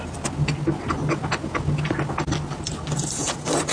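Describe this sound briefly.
Close-miked chewing of spicy skewered food: many short wet mouth clicks and crunchy bites, with a faint low steady hum underneath.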